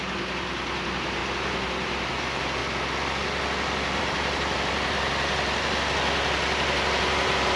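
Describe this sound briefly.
Engine of an M35-series 2½-ton military truck running steadily.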